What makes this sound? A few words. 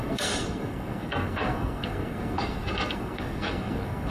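hand handling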